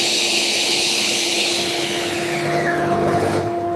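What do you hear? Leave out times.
Hammer B3 Winner combination machine's saw motor and blade starting up with a sharply rising whine and running loud at full speed.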